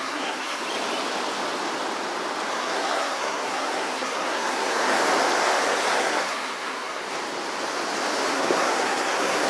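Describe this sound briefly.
Small ocean waves breaking and washing up a sandy beach.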